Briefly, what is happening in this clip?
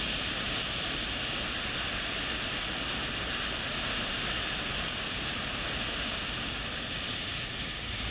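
Steady rush of wind and road noise from a motorcycle riding at speed, picked up by a camera mounted on the bike.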